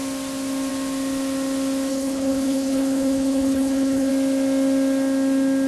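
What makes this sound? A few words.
drone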